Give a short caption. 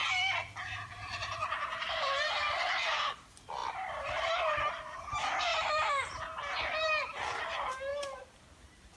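Blue heron nestlings begging noisily for food while being fed.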